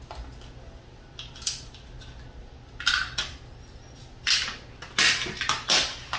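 Clear adhesive tape being pulled off the roll and torn: a series of short ripping sounds, most of them bunched together in the last few seconds.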